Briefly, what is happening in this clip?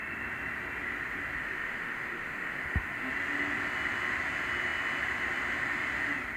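Countertop blender running.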